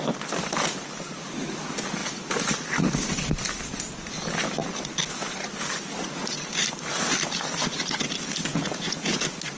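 Knife blade shaving thin curls down a wooden stick to make a feather stick: a series of short, irregular scraping strokes. A dull thump comes about three seconds in.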